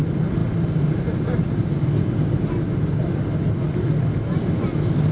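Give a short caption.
Steady in-cabin drone of a Boeing 777 on approach, heard inside the cabin over the wing: its General Electric GE90-85B turbofan engines and the airflow make an even low rumble with no changes in level.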